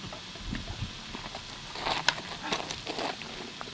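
Shoes scuffing and crunching on loose slate gravel: scattered small clicks and crunches, thickest in the middle of the stretch.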